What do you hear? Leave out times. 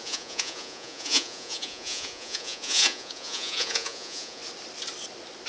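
Cardboard box being opened by hand: a run of short scrapes, rubs and taps as the flaps and tape are worked loose.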